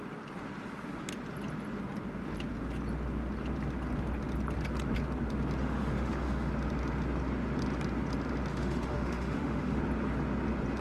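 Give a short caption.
A car driving, its engine and tyre noise heard from inside the cabin.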